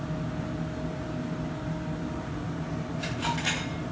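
Steady hum of kitchen ventilation and gas burners under an omelette cooking on low heat. About three seconds in comes a short run of clicks and rustles as slices of cheddar are laid on.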